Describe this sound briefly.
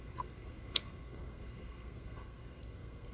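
Mustard squeeze bottle squirting.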